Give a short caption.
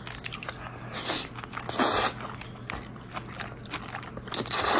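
A person chewing and biting food.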